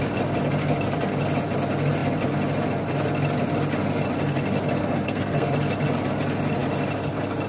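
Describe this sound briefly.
Bench drill press motor running steadily while its bit drills holes into a wooden pole.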